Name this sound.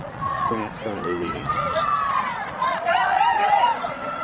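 shouting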